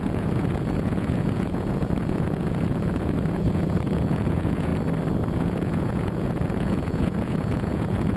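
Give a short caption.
DJI Phantom quadcopter's electric motors and propellers buzzing steadily in flight, heard from the camera mounted on the drone, with wind rushing over the microphone.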